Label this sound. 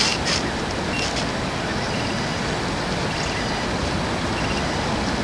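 reversing alarm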